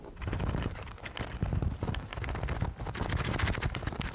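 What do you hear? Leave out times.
Wooden rolling pin rolled over a dough sheet on a hexagonal pelmeni mould, pressing the dumplings through: a run of irregular knocks and clicks over a low rumble.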